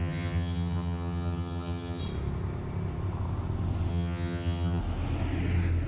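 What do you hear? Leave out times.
Heavy construction vehicle's diesel engine running under load, its pitch rising and falling as it works.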